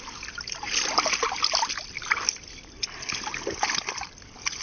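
Water trickling and splashing off a wet fishing net as it is lifted and worked by hand in shallow water, with small irregular drips and crackles.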